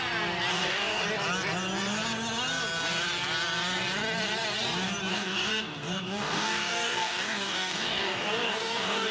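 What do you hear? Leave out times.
Several 1/5-scale gas RC trucks' small two-stroke engines buzzing together, their pitch rising and falling without pause as the throttles open and close around the track.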